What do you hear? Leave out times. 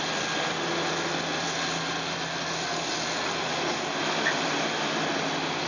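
Diesel engines of a CAT 325C crawler excavator working through a dig, swing and dump cycle, with a CAT 730C articulated dump truck running beside it: a steady engine and hydraulic drone.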